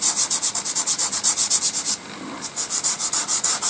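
A fingertip rubbing quickly back and forth over charcoal on drawing paper to blend it: faint, even scratchy strokes, about six a second, pausing briefly about two seconds in.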